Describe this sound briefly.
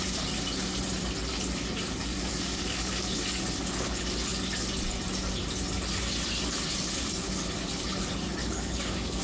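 Chicken wings deep-frying in a pot of hot oil: a steady sizzling hiss.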